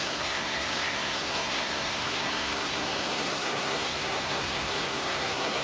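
Heavy hailstorm downpour: a dense, steady hiss of falling rain and hail, unbroken throughout.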